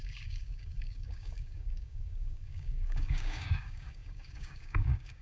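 Water splashing as a squid is scooped up in a landing net at the side of a boat, over a steady low rumble. A single sharp knock comes about four and a half seconds in.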